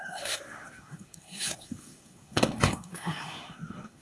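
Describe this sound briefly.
Brinjal being sliced on a bonti, a fixed curved floor blade: faint, crisp cutting clicks scattered throughout.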